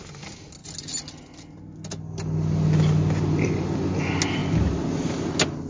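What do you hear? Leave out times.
Keys jangling at the ignition.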